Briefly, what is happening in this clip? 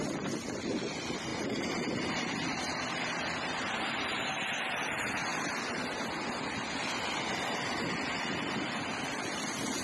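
Steady rushing noise of wind on a phone microphone, mixed with traffic on a wet road.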